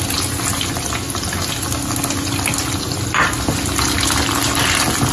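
Egg tofu slices sizzling in hot frying oil as they are scooped out with a slotted ladle, with one sharp knock of the ladle against the pan about three seconds in.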